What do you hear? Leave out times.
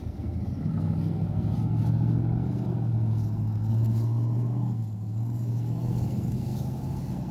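Classic cars' engines running as the cars drive out past one after another.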